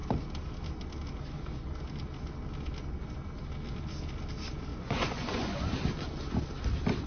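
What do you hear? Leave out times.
Handling noise as the plastic oil filter housing cap of a Mercedes B180 diesel is slowly loosened by hand.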